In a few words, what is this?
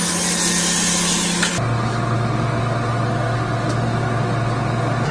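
wood lathe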